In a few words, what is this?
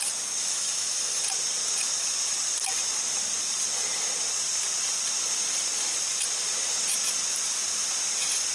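knife carving wood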